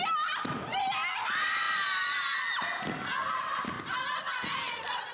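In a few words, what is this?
stomping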